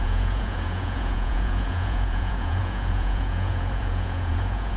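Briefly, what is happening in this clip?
Express passenger trains passing at speed on the main line.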